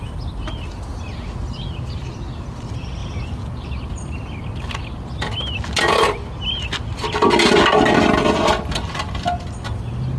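Scrap metal clanking as it is handled at a truck bed: a short clank about six seconds in, then a longer clattering, scraping stretch about a second later. Faint bird chirps repeat in the background.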